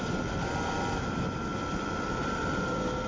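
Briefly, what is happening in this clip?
49cc two-stroke mini cross bike engine running hard while ridden.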